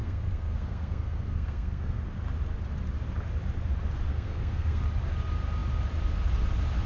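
Steady low rumble of wind buffeting the microphone, mixed with city traffic. A faint thin whine comes in about five seconds in and lasts about two seconds.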